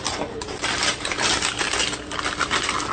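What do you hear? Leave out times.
Dry cake mix pouring out of its plastic bag into a plastic bowl.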